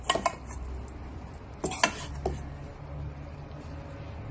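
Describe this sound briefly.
A metal spoon clinks and scrapes against a stainless steel mixing bowl while minced-pork laab is tossed.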